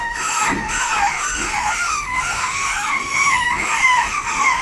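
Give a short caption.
A litter of French bulldog puppies yipping and whining together: many short, overlapping cries with no break between them.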